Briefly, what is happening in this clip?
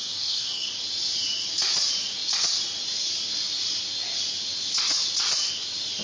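Pneumatic brad nailer firing nails into a plywood corner joint.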